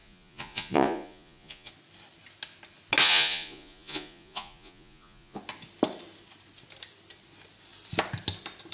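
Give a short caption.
Eggshells cracking over a glass bowl and an empty plastic water bottle squeezed and released to suck up egg yolks: a string of sharp clicks, cracks and plastic crackles, about twenty spread out.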